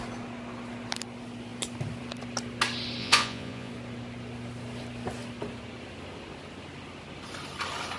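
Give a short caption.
Scattered light clicks and knocks of close handling noise over a steady low hum.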